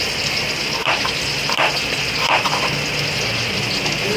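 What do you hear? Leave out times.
Chef's knife slicing a carrot on a plastic cutting board.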